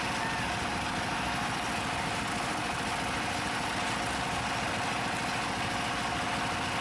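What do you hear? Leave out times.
An engine running steadily at a constant speed, with a steady tone held throughout.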